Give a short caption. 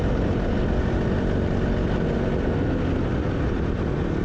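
Honda GXH50 50cc single-cylinder four-stroke kart engine running as the kart slows from racing speed to a crawl, heard from onboard with low rumble.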